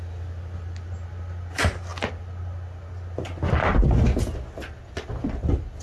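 Cats playing: two sharp knocks about one and a half seconds in, then a heavy thump about three and a half seconds in as the cats leap off a fabric recliner and land, followed by several softer thuds of paws running on carpet.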